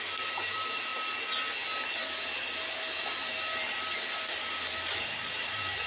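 Steady rushing cabin noise of a jet airliner, with a single sharp click about four and a half seconds in.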